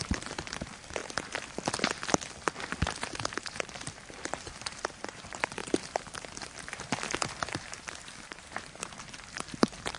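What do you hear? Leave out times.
Wet snow and meltwater drips pattering on the snow, the shelter and the branches: irregular light ticks over a soft steady hiss.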